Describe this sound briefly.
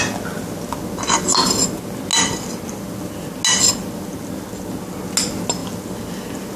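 A metal spoon clinking and scraping against a ceramic bowl as food is scooped up: about nine short, sharp clinks at irregular intervals, some in quick pairs.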